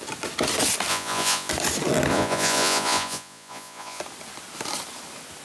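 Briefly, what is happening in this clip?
Cardboard box and paper packaging being handled.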